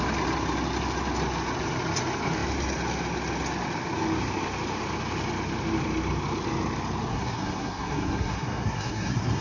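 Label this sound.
paver engine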